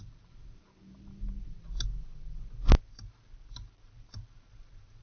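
Computer mouse clicking several times at uneven intervals, the loudest click about three seconds in, with faint low handling noise between clicks.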